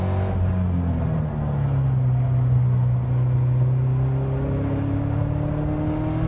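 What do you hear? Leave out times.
Caterham Academy race car's 1.6-litre Ford Sigma four-cylinder engine at racing speed, heard from the open cockpit.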